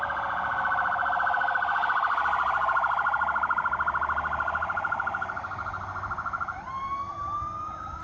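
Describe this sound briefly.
Fire truck sirens on a code 3 response: a siren winds slowly down, climbs back up, holds and winds down again.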